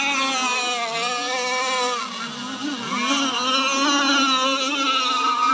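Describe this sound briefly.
Several remote-control racing powerboats running flat out on the water, their high-revving motors whining and wavering up and down in pitch as they race and turn.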